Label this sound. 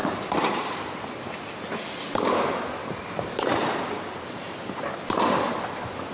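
tennis ball hit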